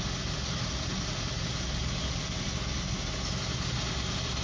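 The 409 V8 of a 1963 Chevrolet Impala SS idling steadily: a continuous low rumble.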